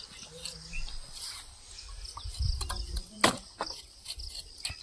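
Insects chirping steadily in the grass, with scattered clicks and knocks from fish being cut and handled with a knife; the loudest knock comes about three and a half seconds in.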